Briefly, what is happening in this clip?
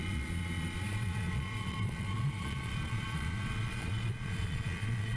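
Spec Miata race car's inline four-cylinder engine running hard at racing speed.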